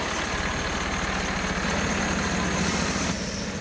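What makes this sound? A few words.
truck engine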